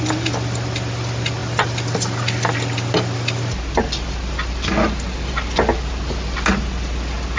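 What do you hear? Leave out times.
Scattered light clicks and taps as pieces of sweet potato, cherry tomato and torn lettuce are set by hand into a ceramic bowl, over a steady low hum.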